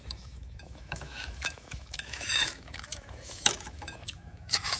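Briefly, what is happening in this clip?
People eating grilled scallops from the shell: chewing and mouth noises with scattered short clicks of metal spoons against the shells.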